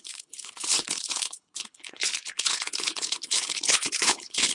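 Foil wrapper of a 2014 Playbook football card pack being torn open and crinkled by hand: a dense run of crackling and tearing with a brief pause about one and a half seconds in.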